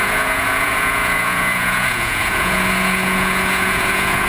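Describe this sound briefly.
Mitsubishi Lancer Evolution VIII's turbocharged 2.0-litre four-cylinder under hard track driving, its note climbing and dropping repeatedly as it accelerates and lifts for corners. A steady rush of wind and tyre noise runs under it, picked up by a camera mounted low on the outside of the car.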